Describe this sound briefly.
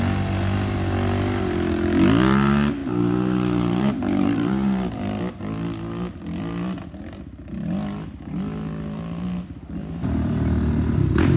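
ATV engines revving hard through mud and up a dirt hill climb, their pitch rising and falling again and again as the throttle is opened and eased off.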